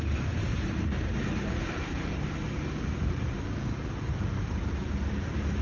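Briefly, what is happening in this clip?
An engine running with a steady low rumble.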